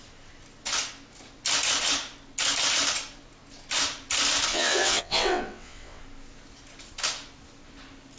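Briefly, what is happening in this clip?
Typewriter keys clacking in quick runs of strokes, with short pauses between the runs.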